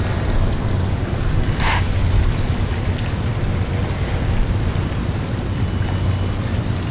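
Steady outdoor background noise with a low rumble and no clear source, and a short hiss about two seconds in.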